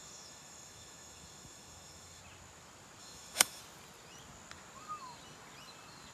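A golf iron striking the ball off grass: one sharp crack of impact about three seconds in, over a faint outdoor background.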